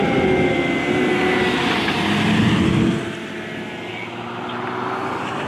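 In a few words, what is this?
fire siren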